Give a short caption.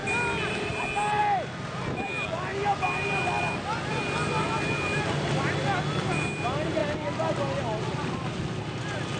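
Motorcycle and vehicle engines running alongside a horse-cart race, with men shouting throughout.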